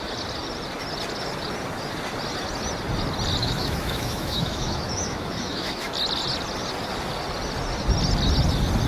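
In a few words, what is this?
sea waves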